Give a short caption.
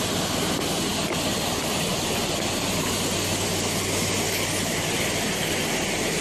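Steady rush of river water, with a few faint clicks.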